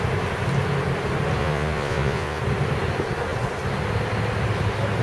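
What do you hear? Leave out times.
Steady, unbroken hum of distant city traffic, a constant low rumble with a hiss over it and no distinct single event.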